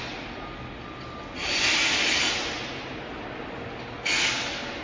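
A cardboard box rolling down the steel rollers of a gravity spiral conveyor, heard as a rushing hiss over a steady background noise. It swells sharply about one and a half seconds in and again a little after four seconds, fading after each rise.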